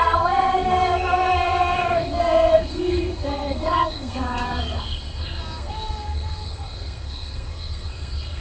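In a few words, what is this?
bird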